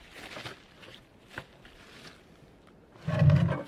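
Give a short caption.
Close, irregular handling noises: rustling, crinkling and knocking as hands work tent fabric and a flexible aluminium heater duct.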